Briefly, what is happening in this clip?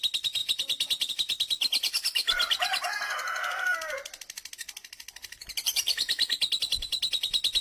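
Lovebird's ngekek.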